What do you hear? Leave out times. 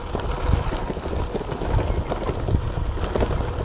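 Bicycle rolling over a rough gravel track: tyres crunching on loose stones and the bike rattling with frequent short knocks over a low rumble.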